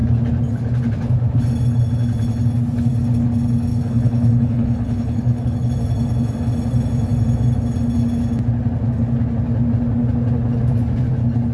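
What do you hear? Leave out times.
Steady low engine hum and cabin drone inside a city bus, heard from a passenger seat.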